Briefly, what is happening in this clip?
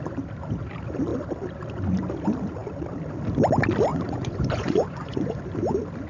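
Water sloshing and splashing as a young Japanese macaque (snow monkey) paddles in a hot-spring pool.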